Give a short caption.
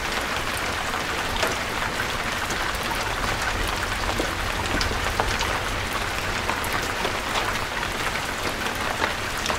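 Steady rain: an even hiss dotted with many small drop clicks.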